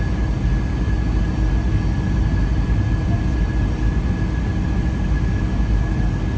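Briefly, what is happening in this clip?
Cabin noise of a Boeing 757-200 with Rolls-Royce RB211 engines: a steady rumble and hiss with a constant whine.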